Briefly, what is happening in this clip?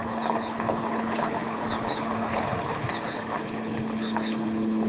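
An osprey calling in flight.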